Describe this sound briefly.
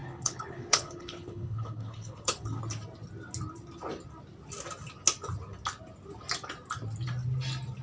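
Close-miked eating sounds of two people eating fried chicken with their hands: lip smacks, chewing and wet mouth clicks in many short, sharp ticks.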